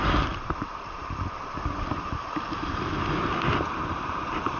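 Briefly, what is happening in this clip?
Fast river water rushing over rocks in a shallow riffle, a steady hiss, with wind buffeting the microphone in gusts. A few brief thumps stand out.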